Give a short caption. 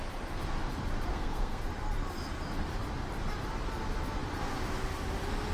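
Steady road and tyre rumble of a moving car, heard from inside the cabin.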